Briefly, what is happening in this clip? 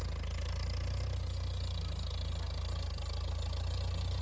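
International Harvester industrial tractor engine running steadily and loud as the tractor drives with its front-loader bucket raised.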